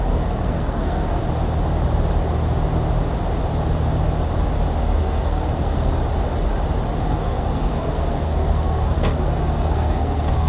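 Steady low rumble of distant road traffic, with a few faint, brief clicks about two-thirds and most of the way through.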